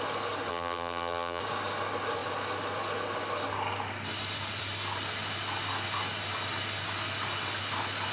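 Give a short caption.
Beko WM5122S washing machine filling with water for its first rinse: water hisses in through the inlet.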